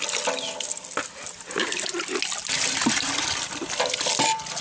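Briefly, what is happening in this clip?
Water gushing from a hand pump's spout and splashing into steel and plastic buckets, with scattered small knocks and clanks.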